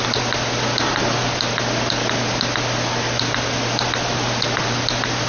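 Small push button on a RonGuan RGS65 soldering iron being pressed over and over to step the temperature setpoint up, giving faint clicks, mostly in pairs, about two pairs a second.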